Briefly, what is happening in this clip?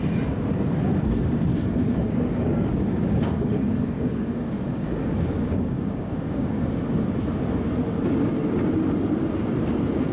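Trams running on street track, a continuous rumble with scattered clicks of the wheels over the rails.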